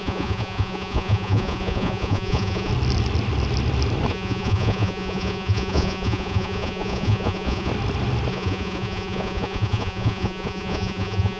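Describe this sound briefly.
Steady rush of wind over a bike-mounted camera's microphone at about 50 km/h, with road-bike tyres rumbling on asphalt.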